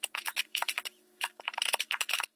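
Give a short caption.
Plastic squeeze bottle of Elmer's glue being squeezed empty into a plastic bowl.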